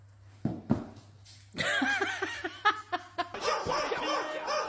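A dog barking in a quick run of short, pitched barks, starting about two seconds in after a faint hum and a couple of small knocks.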